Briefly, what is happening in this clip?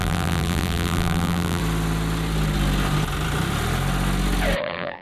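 Tractor engine running steadily.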